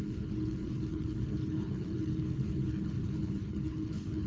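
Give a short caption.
Cabin noise of a Boeing 777-200ER in motion: a loud, steady low rumble from the jet engines and airflow.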